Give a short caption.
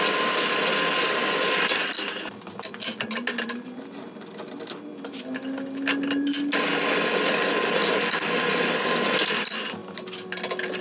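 Benchtop drill press running in short spells while drilling holes in a pine board, with sharp clicks and knocks in the pauses as the board is moved between holes.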